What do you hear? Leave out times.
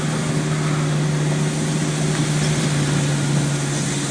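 Car driving slowly, heard from inside the cabin: a steady hum of engine and tyre noise.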